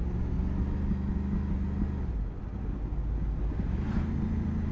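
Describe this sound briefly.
Motorcycle engine running steadily under way.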